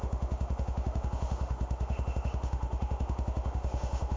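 Motorcycle engine running at a steady speed, with an even, rapid beat of about a dozen pulses a second.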